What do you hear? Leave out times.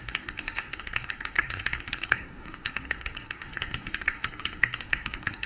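Continuous fast typing on a GK64XS mechanical keyboard fitted with Meteor White linear switches lubed with Krytox GPL 205g0, in a CNC metal alloy case: a dense run of keystroke clacks.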